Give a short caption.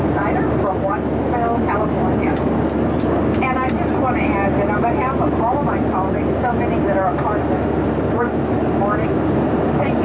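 Indistinct speech over the cabin public-address system above the steady drone of a Boeing 737-800 cabin in flight.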